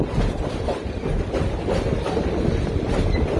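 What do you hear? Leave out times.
Railroad passenger car rolling along the track: a steady low rumble with a few sharp wheel clicks over rail joints.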